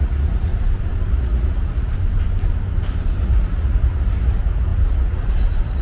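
Steady low rumble of background noise, with a few faint ticks and clicks over it.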